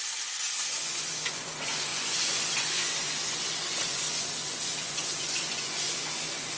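Whole chicken searing in smoking-hot olive oil in the base of an aluminium stovetop pressure cooker: a loud, steady sizzle.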